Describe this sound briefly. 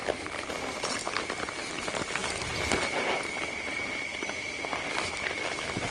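Cutting horse's hooves thudding and scuffing in soft arena dirt as it stops, turns and moves with a calf, in irregular steps.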